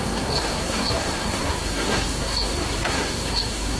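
Outdoor meadow ambience: a small bird repeats a short high chirp about once a second. From about halfway, a few swishing sweeps come roughly a second apart.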